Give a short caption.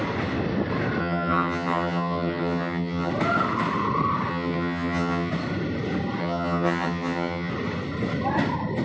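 Passenger train running through a rail tunnel, heard from an open carriage doorway: a loud, steady rumble of wheels on rails, echoing off the tunnel walls.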